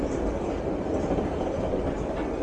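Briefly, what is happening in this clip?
White Pass & Yukon Route narrow-gauge passenger train rolling along its track toward Skagway, heard from an open car platform.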